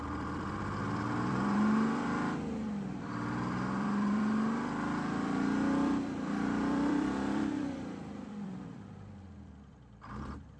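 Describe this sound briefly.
Detroit Diesel 6-71 inline-six two-stroke diesel being revved up and down several times.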